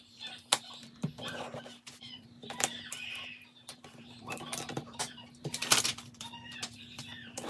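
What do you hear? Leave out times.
Plastic Lego bricks clicking and clattering on a tabletop as they are handled and pressed together, with long acrylic fingernails tapping on the plastic. The clicks are quiet and come irregularly, with a few short rustles between them.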